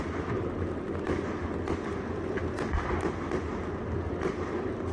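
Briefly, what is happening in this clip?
Aerial fireworks going off.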